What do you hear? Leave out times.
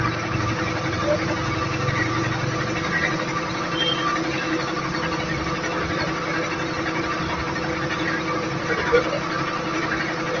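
A machine running steadily with a constant, even hum.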